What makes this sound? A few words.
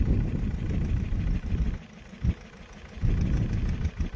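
boat engine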